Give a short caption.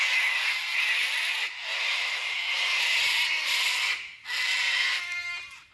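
A flock of sulphur-crested cockatoos screeching harshly in alarm, mobbing a monitor lizard near their nest tree. It opens with a few short calls and a brief lull.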